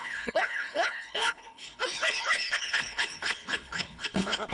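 Human laughter: a few short rising giggles, then from about two seconds in a fast run of ha-ha pulses, loudest near the end.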